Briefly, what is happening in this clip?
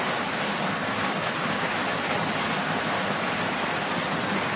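Sikorsky S-61 helicopter running on the ground with its rotors turning, its twin turboshaft engines and rotors making a loud, steady rush with a strong high hiss and faint steady tones.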